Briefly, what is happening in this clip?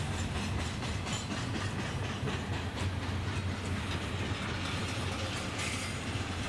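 Double-stack intermodal well cars rolling past at close range. A steady heavy rumble is overlaid with the clicking of wheels over the track.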